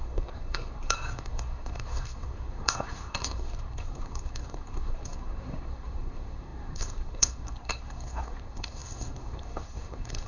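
Close-up eating sounds: a metal spoon clinking now and then against ceramic bowls and a plate, some clinks ringing briefly, with chewing in between, over a steady low hum.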